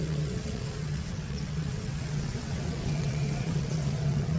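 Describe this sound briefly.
A steady low engine hum, like a motor idling, runs throughout.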